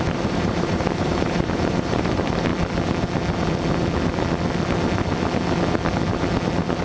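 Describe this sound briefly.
An FPV drone's motors and propellers running steadily, recorded close up: a constant hum with several held tones over a rushing noise. No separate firework bangs stand out.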